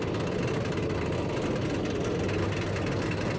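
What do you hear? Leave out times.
Roller coaster train being hauled up a chain lift hill: a steady mechanical rattle and rumble from the lift and train, with a fast run of ticks, typical of anti-rollback dogs clicking over the ratchet.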